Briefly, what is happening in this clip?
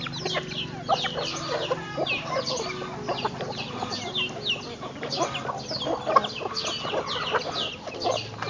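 Chickens clucking and calling, many short overlapping calls.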